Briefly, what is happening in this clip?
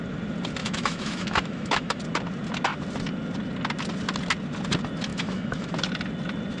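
Irregular sharp metal clicks and knocks from an engine hoist's chain and lifting bracket as an engine block is lowered into a car's engine bay, over a steady hum.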